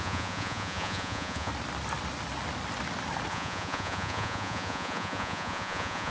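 Steady rain falling, an even patter that keeps up without a break.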